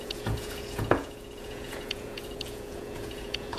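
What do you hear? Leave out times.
Wet squishing of hands rubbing seasoning, onions and peppers into raw turkey wings, with irregular clicks and taps against the glass baking dish, over a faint steady hum.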